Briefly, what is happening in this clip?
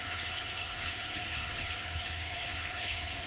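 Jeweller's rotary handpiece running with a steady high whine while its small burr grinds against a gold bracelet, with brief louder scrapes each time the burr bites the metal.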